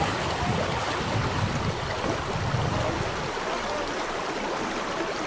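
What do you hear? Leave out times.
Water rushing down a concrete weir chute into churning white water, a steady noisy wash.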